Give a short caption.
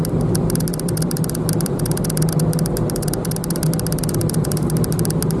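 Inside a moving car's cabin: the engine's steady low drone and tyre and road noise while driving at a steady speed.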